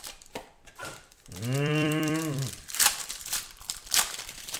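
Foil trading-card packs crinkling as they are handled and torn open, with two sharp louder crackles a little after the middle. A person hums a steady "mmm" for about a second near the middle.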